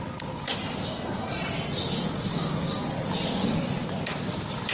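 Baby long-tailed macaques giving repeated short, high-pitched squeaks, with four sharp clicks: two about half a second in and two louder ones near the end.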